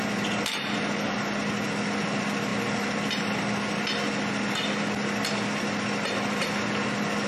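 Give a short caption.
A metal-spinning lathe running steadily with a low hum while a hand lever tool presses on the spinning sheet-metal dome.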